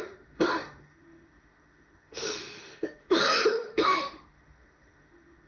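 A woman coughing in a fit: two coughs close together, then after a pause a longer run of several coughs in a row, muffled into a cloth held at her mouth.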